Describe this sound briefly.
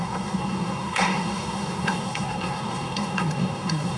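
Small hard clicks of an Allen key screwdriver on the bolts of a 3D printer's print-head fan bracket as they are tightened.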